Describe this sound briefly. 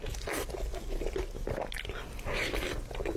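A person biting and chewing glazed braised meat: a steady run of crackly, wet mouth sounds.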